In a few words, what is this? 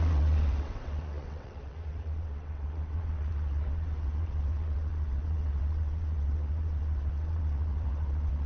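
truck engine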